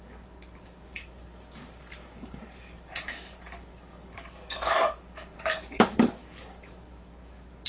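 Cutlery clinking and scraping against a bowl while eating. The knocks are short and scattered, busiest between about two and a half and five and a half seconds in, with one longer scrape near the middle.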